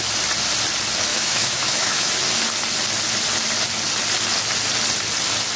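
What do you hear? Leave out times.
Mola carplet (mourola) fish shallow-frying in hot mustard oil in a kadai: a steady, even sizzle with fine crackling.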